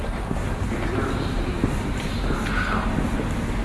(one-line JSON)
{"title": "Der Leerstand spricht Bad Orb - Der Leerstand spricht walk", "date": "2016-11-14 12:55:00", "description": "'Der Leerstand spricht' was a radio live performance / installation in Bad Orb. In front of empty houses of the Hauptstrasse radios were distributing the live voice, speaking texts but also inviting pedastrians to contribute their utopia of the city and the empty spaces: every empty building is a promise. Biaural recording of a walk down the street until a band is playing.", "latitude": "50.23", "longitude": "9.35", "altitude": "175", "timezone": "GMT+1"}